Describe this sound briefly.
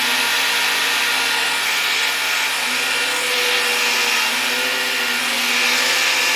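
American Pacemaker engine lathe running while a boring bar takes a light finishing cut inside a heavy-wall steel tube. The sound is steady.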